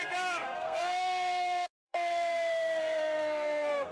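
A crowd shouting "Tiga!" ("three!") to finish a countdown, then one long held yell as a product is unveiled, its pitch slowly falling. The yell cuts out briefly about two seconds in.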